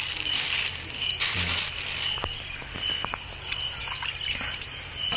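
Night insects such as crickets chirping steadily in a high, even drone, with a sharp click about two and a half seconds in and a softer one shortly after.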